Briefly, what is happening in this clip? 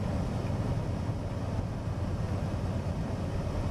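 Steady in-cab drone of a semi truck cruising at highway speed: engine hum with tyre and road noise, heard inside the cab.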